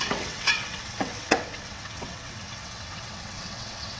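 Chopped tomatoes, green chillies and onions frying in hot oil with a steady sizzle, while a metal spatula scrapes and knocks against the metal pot four or five times in the first two seconds as the mixture is stirred.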